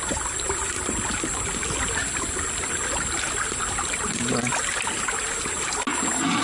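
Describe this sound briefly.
Wood fire crackling with small scattered pops over the steady rush of a running stream.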